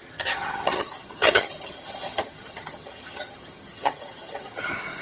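Hard 3D-printed plastic parts knocking and clicking irregularly as a brace is fitted onto a clock frame, with a short scrape near the end.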